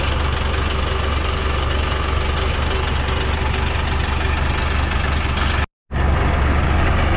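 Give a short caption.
A loaded log truck's engine idling steadily.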